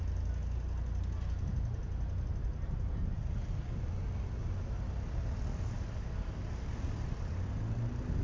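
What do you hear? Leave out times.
Wind buffeting the microphone of a camera moving at riding speed along a city street.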